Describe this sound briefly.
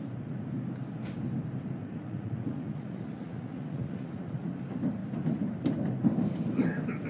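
Steady rumble and hum inside a passenger car of an N700A-series Shinkansen running at speed.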